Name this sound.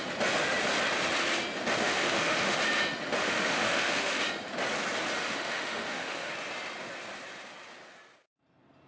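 freight train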